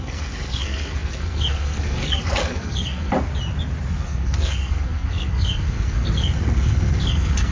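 Water poured from a plastic bottle into a cooking pot, a steady splashing over a low rumble, while a bird chirps about two to three times a second.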